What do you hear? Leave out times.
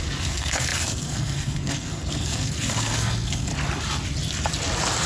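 Wet sand-cement chunks crumbling in hands and falling into a basin of muddy water, with sloshing and trickling of water and grit.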